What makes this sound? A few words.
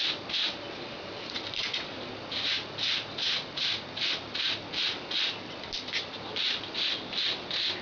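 hairbrush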